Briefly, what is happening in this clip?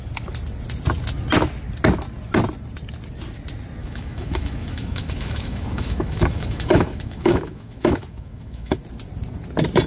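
A blade chopping onto a wooden surface: about a dozen sharp, irregular chops, several of them in quick runs of two or three.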